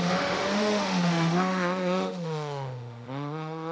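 Rally car passing close at speed on a gravel stage: engine at high revs over a hiss of tyres and gravel. The engine note drops about three seconds in, then rises again.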